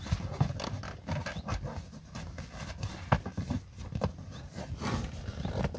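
Hands pulling and stretching a snug leatherette seat cover over a car's rear backrest: soft rustling of the material with scattered irregular clicks and light knocks, a few stronger ones about three and five seconds in.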